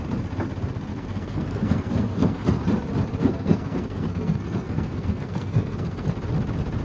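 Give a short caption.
Jaw crusher running, a steady low drone under dense, irregular cracking and knocking as rock is broken between its jaws.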